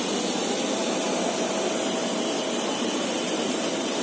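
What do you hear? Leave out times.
Rubber extrusion and vulcanization line machinery running with a steady, even hiss.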